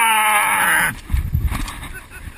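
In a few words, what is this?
voice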